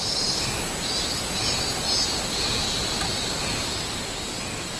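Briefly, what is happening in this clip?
Minmin cicadas (Hyalessa maculaticollis) singing: a high, shrill buzz that swells in longer stretches and breaks into runs of short, evenly spaced pulses.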